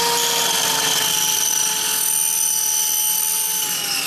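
ACZ mini cut-off saw with a 185 mm carbide-tipped blade running under load, its motor giving a steady high whine with a metallic screech as the blade cuts through steel; the pitch sags slightly after about a second and the sound drops off right at the end as the cut finishes.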